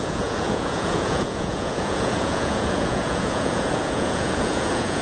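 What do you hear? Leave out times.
Heavy surf breaking and washing in around rocks: a continuous, steady rush of waves and foam.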